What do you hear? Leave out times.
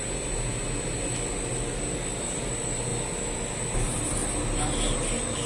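Bakery dough machine running, its roller drawing sheets of dough up and folding them into a steel hopper: a steady mechanical hum with a constant high whine.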